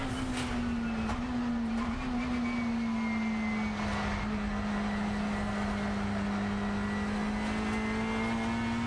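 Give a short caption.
Race car engine heard from inside the cockpit, running hard on track.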